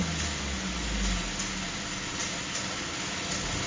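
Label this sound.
car engine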